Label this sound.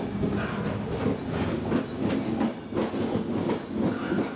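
train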